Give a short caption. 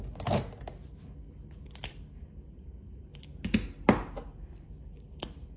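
Twin-tipped art marker being uncapped and handled.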